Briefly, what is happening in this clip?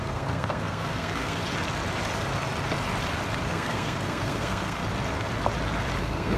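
Chicken strips in a tomato, ketchup and chilli sauce sizzling in a non-stick kadhai as they are stirred, a steady frying hiss.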